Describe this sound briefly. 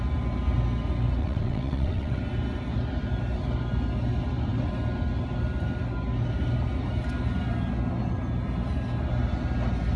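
Steady low mechanical hum with a few faint, steady whining tones over it, unchanging throughout.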